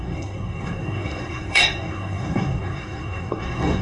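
A metal fork clinks once, sharply, against a ceramic plate a little under two seconds in, with a few faint ticks of handling around it.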